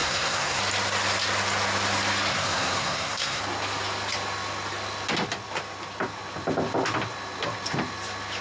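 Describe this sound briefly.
Aerated water bubbling over moving-bed filter media in an open koi filter chamber, a steady rushing hiss over a low pump hum.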